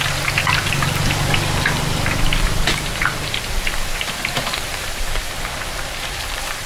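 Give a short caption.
Besan sev frying in hot oil in a large iron kadhai, a dense sizzle with many small crackles.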